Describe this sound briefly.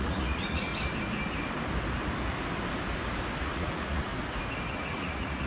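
Wind noise on the microphone, with a bird chirping short runs of quick notes a few times.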